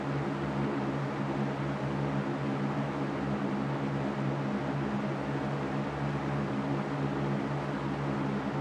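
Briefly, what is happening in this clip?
Mastercraft large metal-grille floor fan running steadily: an even rush of air over a low, constant hum.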